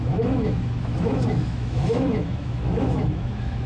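Bizerba GSP HD automatic slicer running in automatic mode: a steady motor hum with a rising-and-falling drive sound that repeats a little faster than once a second as the carriage strokes back and forth.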